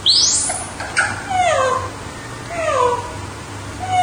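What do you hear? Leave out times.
Young macaques calling faintly: two high squeaks and three short falling coos.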